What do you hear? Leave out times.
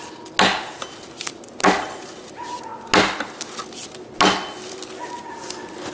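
Rinaldi "American" boy's axe chopping into a fallen beech log.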